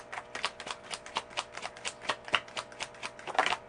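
A deck of tarot cards being shuffled by hand: a run of quick, irregular card slaps and clicks, with a denser flurry near the end.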